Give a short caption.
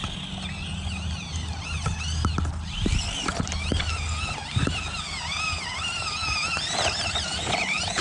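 Axial SCX24 Bronco micro crawler's small brushed motor and gears whining, the pitch rising and falling with the throttle as it crawls.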